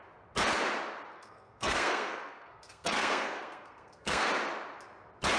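AK-47 rifle fired in single shots: five shots about a second and a quarter apart, each with a long echo off the walls of an indoor shooting range.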